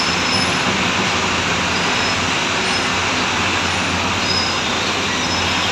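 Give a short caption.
Diesel engines of hydraulic excavators running steadily while they dig out a trench, a constant low drone with a hiss of noise over it.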